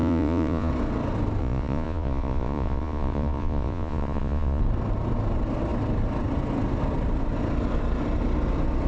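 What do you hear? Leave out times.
Motorcycle engine running steadily under way, picked up by a microphone inside the rider's helmet.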